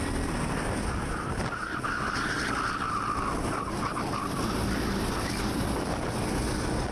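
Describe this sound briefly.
A 13 hp kart engine running hard at racing speed, heard from a microphone in the driver's helmet. A few short tyre squeals come through the corners.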